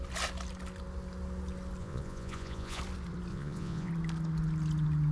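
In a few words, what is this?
engine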